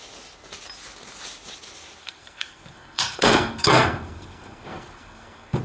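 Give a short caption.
A mallet knocking a shock's spring plate down onto the shaft.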